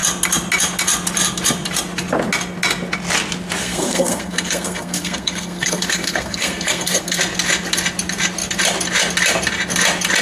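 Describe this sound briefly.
Serrated flange nuts spun by hand up threaded rods on a truck-deck leg's base plate: fast, uneven metallic clicking and rattling. A steady low hum runs underneath.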